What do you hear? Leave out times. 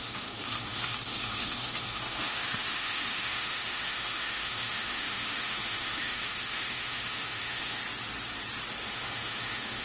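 Onion and garlic paste, machine-ground together, sizzling steadily as it fries in hot oil in a metal pot, stirred with a wooden spoon.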